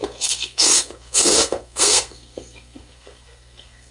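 A person slurping instant yakisoba noodles in four quick noisy draws, the third longest and loudest, then chewing quietly.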